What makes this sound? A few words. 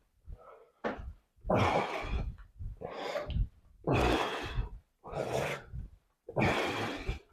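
breathing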